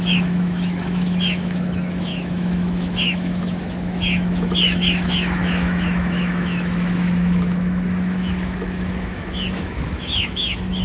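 Small birds chirping, short falling calls coming one at a time and then in quick runs, over a steady low hum and a background hiss of wind and water.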